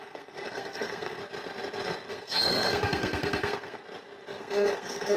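Grundig 4017 Stereo valve radio being tuned across the band. It gives hiss and faint static, a buzzing burst of a station with a short whistle about two seconds in, and a steady held tone near the end.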